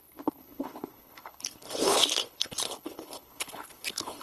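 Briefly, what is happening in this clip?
Close-miked eating sounds: raw shrimp in chili sauce being handled, bitten and chewed, a steady run of small wet clicks and crackles.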